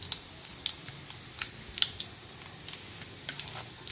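Mustard seeds crackling and popping in hot oil: irregular sharp pops, one louder about two seconds in. The seeds spluttering is the sign that the oil is hot enough for the tempering.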